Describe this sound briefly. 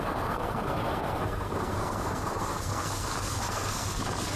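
Skis sliding and scraping over packed snow while wind rushes over the microphone at speed, surging with each turn.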